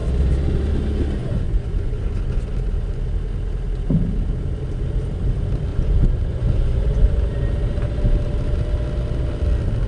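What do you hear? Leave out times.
Inside a car driving over a bumpy road.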